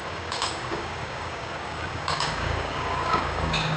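Two computer mouse clicks, each a quick double tick of button press and release, close to two seconds apart, with a couple of fainter ticks near the end over near silence.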